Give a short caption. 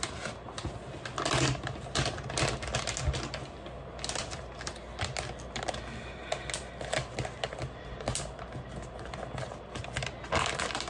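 Shiny plastic packaging bag being handled and folded by hand, crinkling in irregular crackles.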